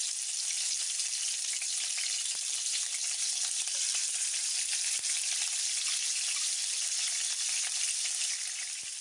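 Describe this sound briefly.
Raw chicken pieces sizzling in hot oil in a frying pan; the sizzle starts suddenly as the first piece goes in and swells and eases as more pieces are added.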